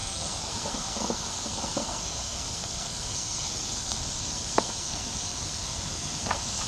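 A few faint, sharp clicks and light handling noises as wiring-harness plugs are handled and pushed together, over a steady hiss. The clearest click comes about four and a half seconds in, with another just before the end.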